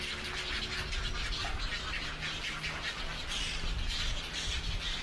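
Many birds chattering and squawking together, a dense continuous chorus of short high calls, over a faint low steady hum.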